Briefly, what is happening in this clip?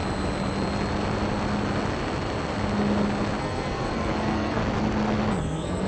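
Remote-control model aircraft's motor and propeller running steadily with a high whine and a rush of air, heard from a camera carried on board.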